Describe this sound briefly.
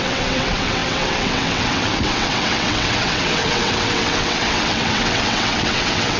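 Steady rushing roar of a mountain waterfall and its cascades.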